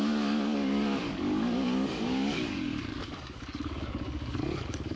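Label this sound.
motorcycle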